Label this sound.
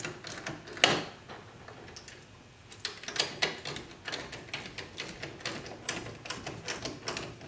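ratchet wrench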